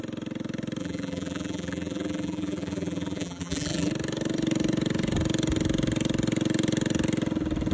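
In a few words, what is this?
go-kart engine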